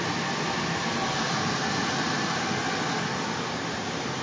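Steady rushing air of a high-power valve linear amplifier's cooling blower, with a few faint steady tones in it.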